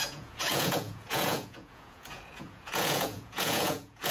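Cordless impact driver driving a deck screw diagonally through a wood block into a floor joist, in six short bursts with pauses between.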